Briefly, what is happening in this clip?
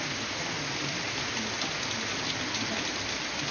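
Heavy rain falling steadily, an even hiss.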